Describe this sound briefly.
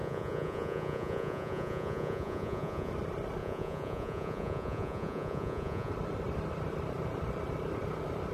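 A vehicle engine running steadily.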